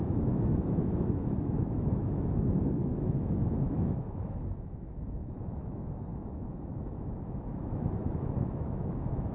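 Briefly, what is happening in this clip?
Wind rushing over the microphone in flight under a paraglider.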